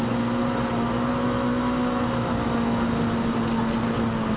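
Polaris RZR Pro R side-by-side's 2.0-litre four-cylinder engine running at a steady speed while cruising a dirt road, with tyre and wind noise underneath.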